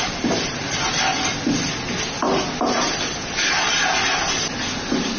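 Spatula stirring and scraping ground spices into fried onions in a kadhai, one short scrape every second or so, over a faint sizzle of oil.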